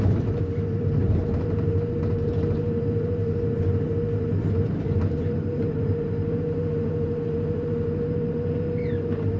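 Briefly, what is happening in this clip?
Hidromek HMK 102S backhoe loader running steadily while the backhoe arm digs, heard from inside the cab.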